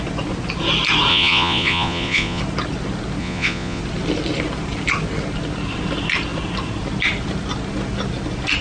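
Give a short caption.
Close-up eating sounds: biting and chewing corn on the cob.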